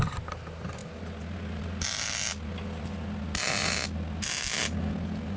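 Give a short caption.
MIG welder laying tack welds on a steel frame.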